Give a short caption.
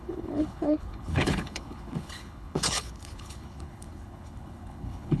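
Handling noise: a phone knocking and rubbing against the hard plastic seat of a child's backyard roller coaster car, about half a dozen separate knocks and clatters over a quiet background.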